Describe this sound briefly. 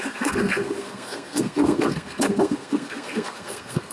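Small handheld baren rubbed back and forth over parchment paper on an inked lino block, an irregular scratchy rubbing with many short strokes as the print is burnished by hand.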